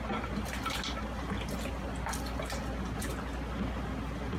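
Thick yellow soup squelching and dripping in a metal pan as meat is pressed and stirred into it with an upturned plastic bowl, with a few soft, irregular clicks and splashes.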